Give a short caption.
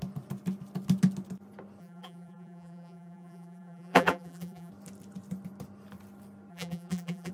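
Dough being rolled out thin on a kitchen countertop: runs of quick light clicks and taps in bursts.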